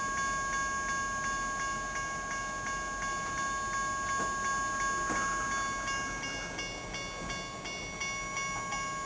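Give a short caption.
Diesel locomotives (a GP39-2 and a GP38-2) running slowly through a street grade crossing, their engines a heavy low rumble.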